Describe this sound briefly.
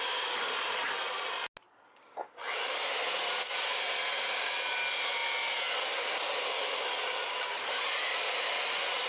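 Electric pipe threading machine running steadily as it works a length of pipe.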